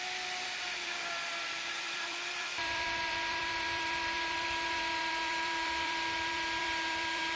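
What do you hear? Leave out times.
Prescott electric plunge router running at speed with a steady high whine, its bit cutting into wood.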